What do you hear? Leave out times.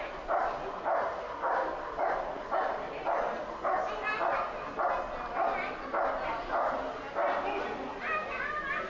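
A dog barking steadily at a helper in the blind, the bark-and-hold of a protection-sport routine.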